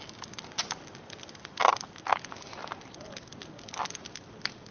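Campfire of logs and dry branches crackling, with many small sharp snaps and a few louder pops about two seconds in and near four seconds.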